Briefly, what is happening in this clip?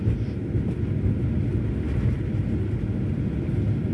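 Cabin noise inside a Ryanair Boeing 737 rolling along the runway after landing.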